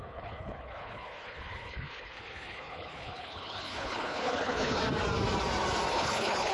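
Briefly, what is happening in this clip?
Tomahawk L-39 radio-controlled model jet flying past, its turbine making a rushing noise with a thin high whine.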